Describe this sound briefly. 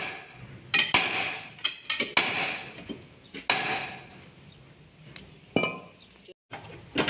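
Hammer blows on steel at a Landini DT85 tractor's front wheel hub, struck to open the hub: about nine heavy strikes at uneven intervals, each ringing briefly.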